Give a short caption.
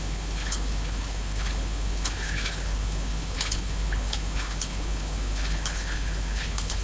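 Computer mouse clicking.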